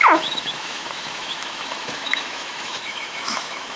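A waking toddler gives one short, high whine that falls sharply in pitch just after the start. A faint click follows about two seconds later.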